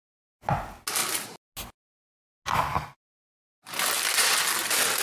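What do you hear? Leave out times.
Plastic packaging crinkling and rustling as parts are unwrapped, with knocks of plastic pieces set down on a table, in a string of short separate bursts with dead silence between them.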